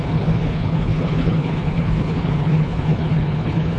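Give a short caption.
Steady rush of airflow around a Blaník glider in gliding flight, mixed with wind noise on the microphone, with no engine.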